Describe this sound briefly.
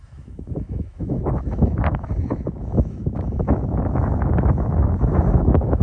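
Wind buffeting the microphone in gusts.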